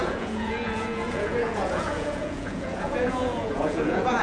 :jaramanah: :iraqi falafel joint: - twentytwo
Syria, 14 October 2008